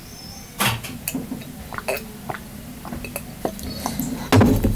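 Drinking lassi from a glass bottle: gulps and swallows with small wet mouth clicks, then one louder knock about four and a half seconds in.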